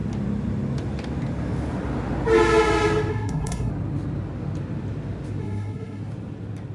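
Scattered sharp metallic clicks of a spanner working a bolt on a CNC machine's steel servo-motor mount, over a steady low rumble. A loud, short pitched honk cuts in about two and a half seconds in and lasts under a second.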